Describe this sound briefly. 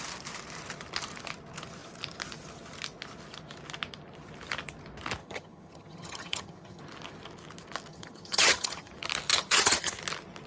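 Tissue paper and a clear plastic bag rustling and crinkling as they are unwrapped by hand.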